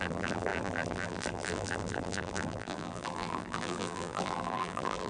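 Ducks quacking in a quick, even run of calls, about four a second, that ends about two seconds in. After that only quieter background noise remains.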